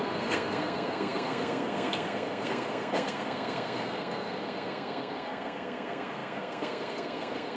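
Low, steady background noise with a few faint clicks and knocks; the angle grinder is not running.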